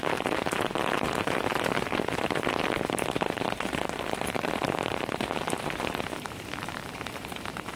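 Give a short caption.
Rain falling on wet bush.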